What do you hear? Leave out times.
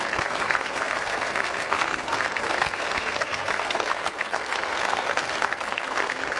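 A large audience applauding steadily in a long ovation.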